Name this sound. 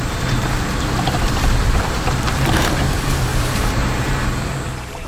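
vehicle engine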